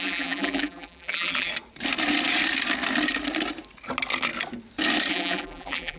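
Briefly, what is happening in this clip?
Ice cubes being scooped by hand from a stainless steel YETI one-gallon jug: repeated bursts of ice rattling and clattering against the hollow metal jug, with sharp clinks as cubes go into a glass mug.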